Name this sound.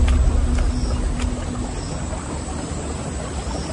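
river water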